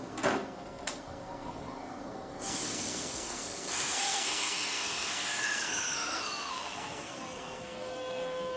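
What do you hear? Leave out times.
Kintetsu 22000 series ACE limited express train about to depart. Two sharp clicks come first.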